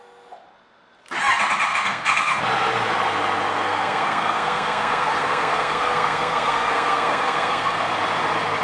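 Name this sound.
motorcycle engine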